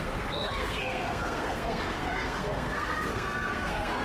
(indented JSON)
{
  "title": "Ottignies-Louvain-la-Neuve, Belgique - Bois des Rêves swimming pool",
  "date": "2016-07-10 14:00:00",
  "description": "The Bois des Rêves swimming pool on a very busy sunday afternoon. It's full of people. Recorded with the wind in the woods.",
  "latitude": "50.66",
  "longitude": "4.58",
  "altitude": "70",
  "timezone": "Europe/Brussels"
}